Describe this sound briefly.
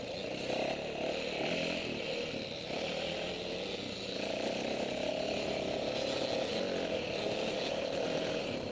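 Dirt bike engine running at varying throttle while riding a trail, heard from the rider's helmet camera.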